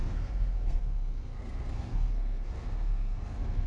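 Truck engine running at low speed, heard from inside the cab as a steady low hum.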